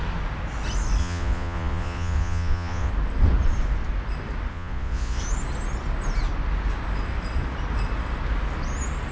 Binckhorst, Laak, The Netherlands - A flag pole squeaking
Traffic on a windy day, a chain slightly beating against an iron gate and a flag pole squeaking..
Binaural recording (dpa4060 into fostex FR2-LE).
Binckhorst Mapping Project.